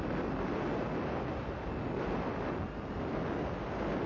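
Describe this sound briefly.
Steady rush of wind and electric motor-driven propeller noise picked up by the onboard microphone of a model plane in powered flight.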